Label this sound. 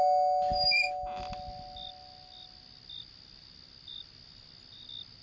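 doorbell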